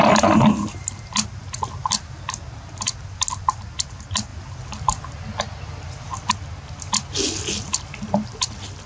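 Young macaque cracking and chewing peanuts: a string of sharp, irregular crunches and clicks, with a louder crunching rustle just under half a second in.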